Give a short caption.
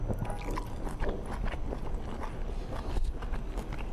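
Close-miked chewing of soft dumplings, with many small wet mouth clicks at an irregular pace.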